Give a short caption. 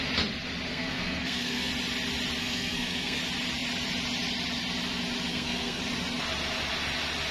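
Sawmill saw and its motor running steadily with a constant hum.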